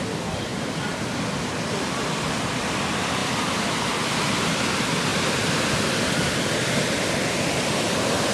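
Ocean surf breaking and washing up a sandy beach: a continuous rushing hiss that slowly swells louder through the middle and eases near the end.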